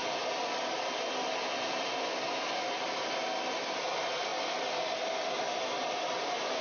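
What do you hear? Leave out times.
A few light clicks and rustles as a hair dryer's cord is unwound.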